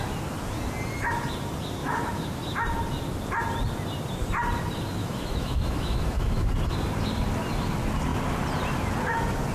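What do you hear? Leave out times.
A distant animal gives short pitched calls, singly and in quick runs of three or four, over faint high chirping from small birds.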